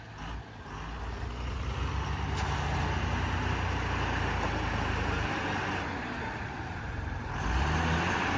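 Heavy diesel engine revving under load while a stuck truck is being worked free. It builds from about a second in, eases off past the middle, then picks up again near the end, with a steady hiss over the engine.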